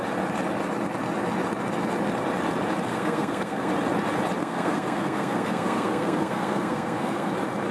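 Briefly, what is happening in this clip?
Homemade propane forge burner (a 3/4 inch pipe flaring out, fed by a jet in a 1/4 inch tube) running steadily, a constant rushing noise of gas and flame firing into the forge. The forge is heating up fast.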